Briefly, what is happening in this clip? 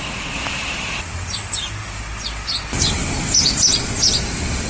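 Outdoor background of a steady low rumble of distant road traffic.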